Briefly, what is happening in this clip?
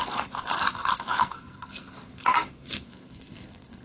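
Plastic slime container opened and handled by hand.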